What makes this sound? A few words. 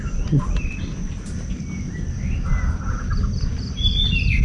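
birds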